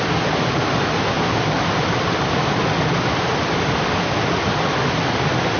Fenglin Township, Hualien County - stream sound
waterfall, stream sound
Zoom H2n MS+XY +Sptial Audio
Hualien County, Taiwan